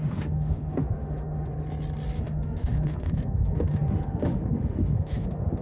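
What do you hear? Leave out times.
Heavy spinning rod and reel being worked against a big fish: scraping, rubbing and clicking from the reel and rod over a steady low hum.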